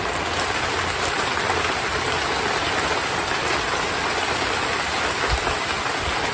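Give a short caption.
Heavy rain falling steadily, an even hiss of drops, with one brief low thump late on.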